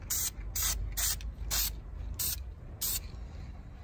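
Aerosol spray can of engine enamel primer spraying in about seven short bursts of hiss, laying down a first coat of primer.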